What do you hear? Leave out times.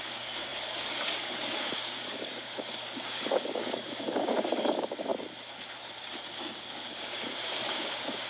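Choppy floodwater surging over a stone waterfront walkway in strong wind: a steady rush of wind and water.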